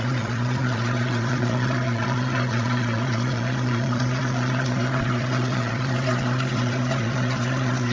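Saltwater aquarium's pumps and filtration running: a steady low hum with water trickling and splashing underneath.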